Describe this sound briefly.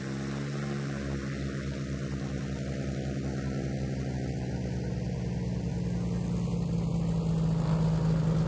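Piston engine of a light propeller airplane running as it taxis past on the ground.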